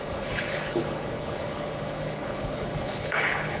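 Steady low room hum with a faint tick about a second in and a short burst of noise shortly before the end.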